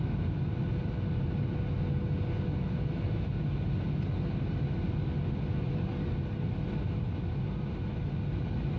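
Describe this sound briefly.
Steady rumble of an airliner's engines and rushing air, heard inside the cabin on final approach to landing, with a faint steady whine over the rumble.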